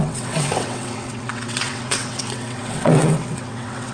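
Light ticks and taps of a dry-erase marker and a glass bracket against an aquarium's glass while a line is drawn, with one sharper knock about three seconds in, over a faint steady hum.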